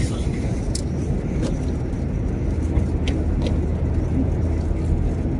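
Steady engine and road noise heard inside the cabin of a Land Rover Discovery towing a caravan: a constant low drone with a few faint clicks.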